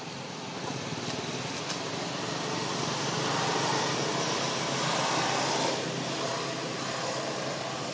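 A road vehicle passing by: a steady engine and tyre noise grows louder over a few seconds, is loudest around the middle, then fades away.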